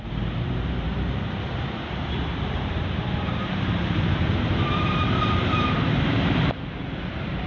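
Steady street traffic noise from a busy wet road: passing trucks and cars with the hiss of tyres on wet tarmac, dipping slightly about six and a half seconds in.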